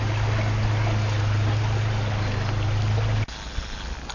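Running river water with a steady low hum over it. The hum and water cut off suddenly about three and a half seconds in, leaving quieter river ambience with a few faint clicks.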